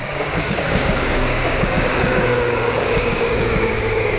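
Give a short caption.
Seibu 2000 series eight-car electric train passing at the level crossing as it slows for its station stop. The wheels rumble and click over the rails, and a whine falls steadily in pitch as the train brakes.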